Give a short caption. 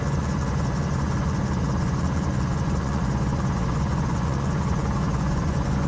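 Schweizer 269C-1 helicopter's four-cylinder Lycoming piston engine and rotor system running steadily.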